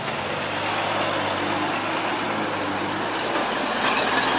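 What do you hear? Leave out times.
Zil-164 dump truck's straight-six petrol engine running as the truck drives, its note rising and falling, with a few sharp knocks.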